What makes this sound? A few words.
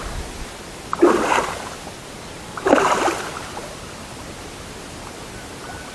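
fish splashing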